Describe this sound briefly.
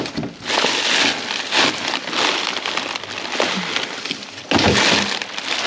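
Plastic bags and bin contents rustling and crinkling while being rummaged through in a wheelie bin.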